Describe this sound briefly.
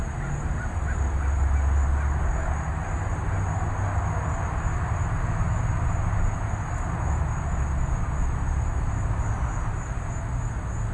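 Outdoor ambience: a low wind rumble on the microphone, a steady high insect chorus, and birds calling.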